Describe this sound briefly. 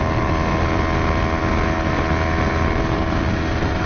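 Yamaha R3's parallel-twin engine running steadily at highway cruising speed, heard from the rider's helmet with wind rushing over the microphone.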